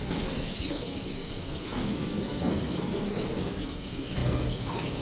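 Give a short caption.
YLM CNC pipe bending machine running through a bend cycle: a steady high hiss over a low machine rumble.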